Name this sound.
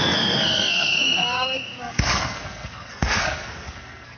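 fireworks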